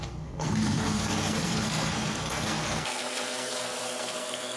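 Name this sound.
water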